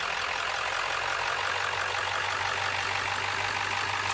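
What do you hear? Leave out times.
Ford 7.3L Powerstroke turbo-diesel V8 started.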